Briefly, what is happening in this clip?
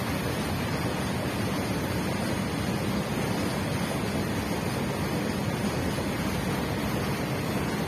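Steady rolling noise of a long freight train of BOXN open wagons passing on the rails below, with wind buffeting the microphone. It keeps up as the last wagons and the brake van go by.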